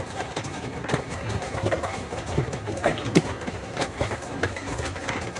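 Rain and scattered hailstones hitting a truck camper's roof, heard from inside: a steady patter with irregular sharp hits.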